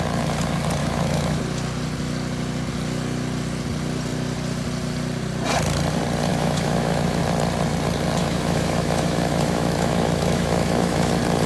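Snow blower's small engine running steadily while its auger and chute throw snow. About halfway through the sound turns abruptly louder and fuller.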